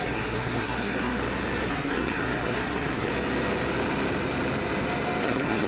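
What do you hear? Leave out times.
Car interior noise while driving on an expressway: a steady mix of engine, tyre and wind noise.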